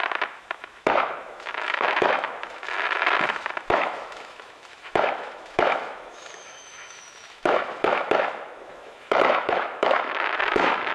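Aerial fireworks bursting: about a dozen sharp bangs at uneven intervals, most followed by a sizzling crackle that dies away. A faint high whistle is heard about six seconds in.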